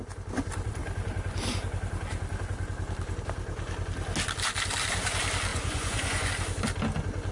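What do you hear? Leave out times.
An engine idling steadily.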